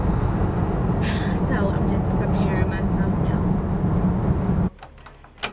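Steady low road rumble inside a moving car's cabin, which cuts off sharply about four and a half seconds in. It gives way to a quiet room, where a single sharp click from a wooden door sounds near the end.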